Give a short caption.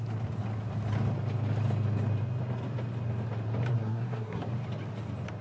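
Side-by-side UTV engine running with a steady low drone while driving along a gravel track, with tyre noise and scattered light ticks.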